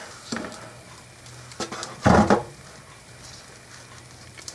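Baked potatoes being set down with tongs in a metal cake pan: a few light knocks, with one louder thud a little over two seconds in.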